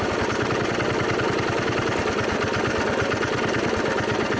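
Old 11 HP gasoline engine on a log splitter running steadily just after a cold start, its exhaust beating in fast, even firing pulses.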